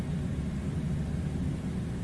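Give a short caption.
Steady low rumble of air conditioning blowing, even in level and pitch with a faint hiss above it.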